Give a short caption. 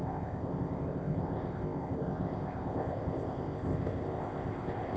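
Steady hum and rumble of machinery in a deep underground railway station.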